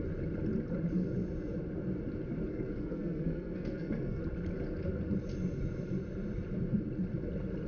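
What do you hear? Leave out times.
Underwater sound of a scuba diver breathing through a regulator: a steady low rumble.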